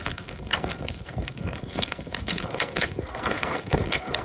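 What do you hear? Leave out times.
Dry birch bark and kindling crackling, snapping and tearing.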